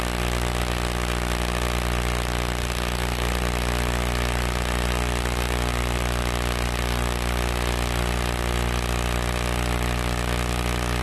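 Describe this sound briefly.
Steady electrical hum and buzz on the sound track, unchanging throughout, with no other sound.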